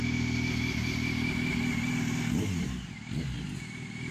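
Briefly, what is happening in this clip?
Sport motorcycle engine revved hard again and again for a burnout: several rising and falling rev sweeps over a steady running note, with a thin wavering high squeal coming and going.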